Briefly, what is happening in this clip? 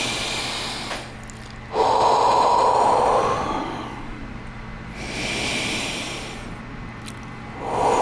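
A man taking slow, deep breaths as part of a guided breathing exercise.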